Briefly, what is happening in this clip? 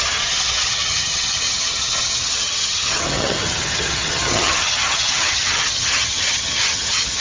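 Doff superheated steam cleaner's lance jetting steam against stone and brickwork.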